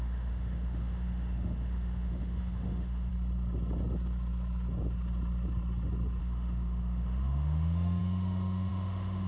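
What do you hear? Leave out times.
Light floatplane's engine and propeller running with the throttle being worked.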